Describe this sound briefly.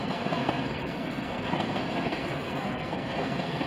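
Freight train cars rolling past close by: a steady rumble and clatter of steel wheels on the rails, with a few sharp clicks.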